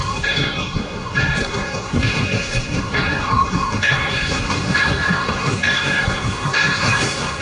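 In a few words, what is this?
steam whistle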